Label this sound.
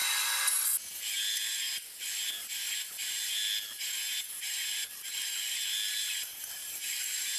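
bandsaw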